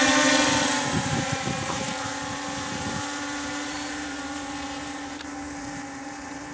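Walkera Scout X4 quadcopter's four electric motors and propellers humming steadily at takeoff, growing fainter as it climbs away. Wind rumbles on the microphone for a couple of seconds near the middle.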